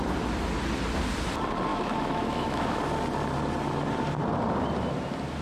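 Dubai Fountain's water jets shooting and splashing close by, a loud, steady rush, with wind buffeting the microphone.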